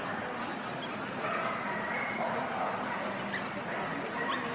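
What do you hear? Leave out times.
A dog whimpering and yipping in short high calls scattered through, over the steady chatter of a crowd in a large exhibition hall.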